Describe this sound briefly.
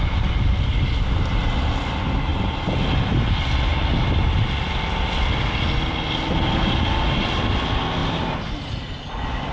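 Large farm harvest machinery running under load.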